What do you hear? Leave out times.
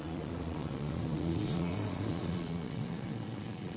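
School bus engine running as the bus passes close by and pulls away, the sound fading gradually.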